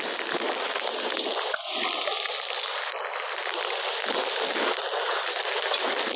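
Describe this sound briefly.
Steady rain: an even hiss of falling water with many small drop ticks scattered through it.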